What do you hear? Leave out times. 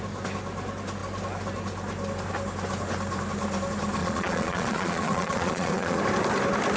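Miniature ridable passenger train approaching and running past close by, getting steadily louder.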